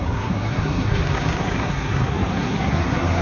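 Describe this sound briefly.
Small petrol engines of track go-karts running steadily.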